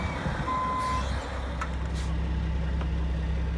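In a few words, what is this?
backup alarm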